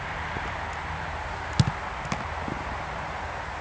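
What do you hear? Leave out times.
Steady outdoor background noise with a low hum.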